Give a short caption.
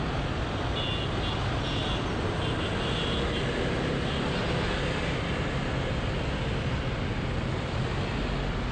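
Steady rumble of a motor scooter riding through dense motorbike traffic, heard from the moving bike: its engine, road noise and wind on the microphone, with other motorbikes swelling past now and then.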